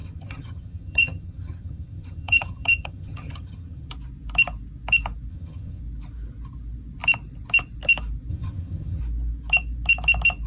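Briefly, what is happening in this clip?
Pax S80 card terminal's keypad beeping at each key press: about two dozen short, identical high beeps, some single and some in quick runs of three or four, as the date and time are keyed in. A faint steady low hum lies underneath.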